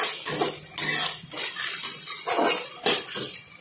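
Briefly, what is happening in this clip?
A spatula scraping and clinking against a kadai as chopped onions are stirred while they fry in hot oil, with a hiss of frying under the strokes.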